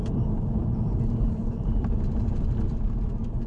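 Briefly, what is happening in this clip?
Steady low rumble of road and engine noise from a car being driven, heard from on board.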